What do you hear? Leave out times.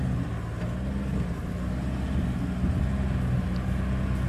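Land Rover Defender's engine running at low revs as the vehicle moves slowly, a steady low drone that rises and falls slightly in pitch.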